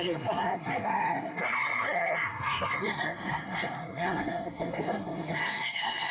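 Gamefowl stags and roosters crowing over one another, with clucking in between and voices in the background.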